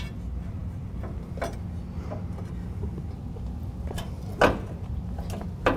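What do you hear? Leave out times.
A length of angle iron bolted to a 2014–2015 Chevy Silverado 1500's frame horn is levered back and forth to break the top weld, with metal creaking and clicking.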